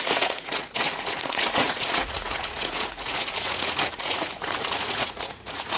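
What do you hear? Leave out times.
Clear plastic bag crinkling and rustling continuously and irregularly as it is handled and opened.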